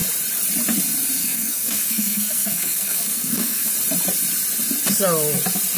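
Water running steadily from a bathroom sink tap, an even hiss with a few faint clicks.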